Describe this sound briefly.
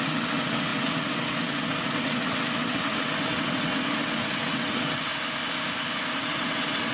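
A John Deere S650 combine and a John Deere 8285R tractor running steadily side by side as the combine harvests corn and augers the grain into a cart.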